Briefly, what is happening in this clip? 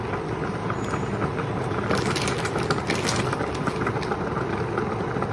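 Millet noodles boiling in a pot of water: steady bubbling with a fine crackle over a low rush.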